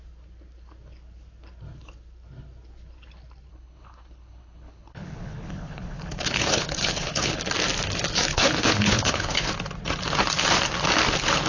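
Plastic instant-ramen packet crinkling loudly as it is handled and opened, starting about five and a half seconds in. Before that it is quiet, with faint light clicks.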